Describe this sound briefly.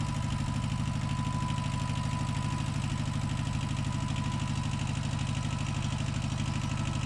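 Compact tractor engine running steadily, with a thin steady whine above it.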